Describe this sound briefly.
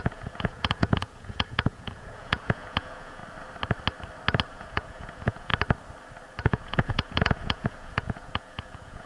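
Bicycle rolling over a bumpy dirt forest track.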